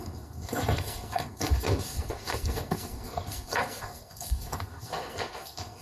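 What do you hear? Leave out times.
Irregular clicks, taps and rubbing as a new rubber door gasket is pushed by hand into its channel around a Bosch dishwasher's tub.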